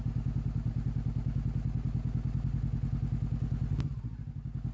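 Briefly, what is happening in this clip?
2017 Honda CBR500R's parallel-twin engine through a Yoshimura R77 slip-on exhaust with the baffle removed.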